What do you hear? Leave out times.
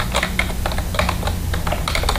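Computer keyboard being typed on: quick, irregular key clicks, faint.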